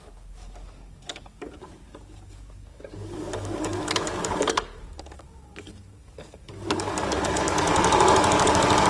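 Electric sewing machine stitching a seam in two runs: a short burst about three seconds in, then a longer, louder run from about six and a half seconds in until just before the end, with the needle's rapid, even strokes.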